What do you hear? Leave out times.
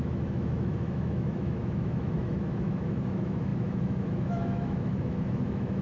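Cabin sound of a V/Line VLocity diesel multiple unit running at speed: a steady underfloor diesel engine drone mixed with wheel and rail noise, even throughout.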